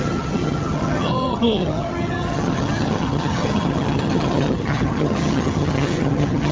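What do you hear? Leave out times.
Log flume boat being carried up a chain-driven lift ramp: a steady mechanical clatter from the lift chain mixed with water running down the flume, with scattered clicks.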